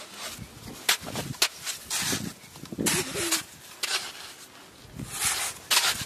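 A steel hoe digging into wet clay mud, with irregular sharp knocks of the blade and scraping, crunching bursts as clods are chopped and turned over.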